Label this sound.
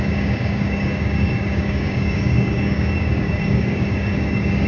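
rain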